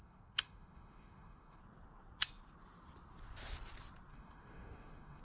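Three sharp clicks, about one and then two seconds apart, from a hand working the switch of a cheap two-stage HVAC vacuum pump. The motor does not start: the pump has overheated and quit. A steady low rumble sits underneath.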